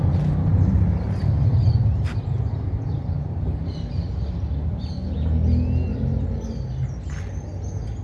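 Outdoor street ambience: a low rumble that eases off over the first few seconds, with birds chirping now and then and a few sharp clicks.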